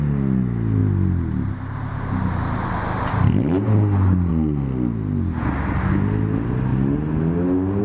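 Cars accelerating past one after another, their engine notes rising and then dropping in pitch as each goes by, with a louder rush from two of the passes near the middle.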